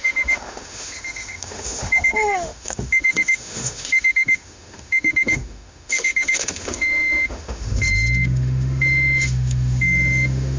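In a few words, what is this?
car engine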